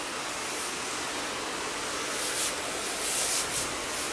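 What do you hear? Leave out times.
Carpet pre-spray wand misting cleaning solution onto carpet: a steady pressurized hiss.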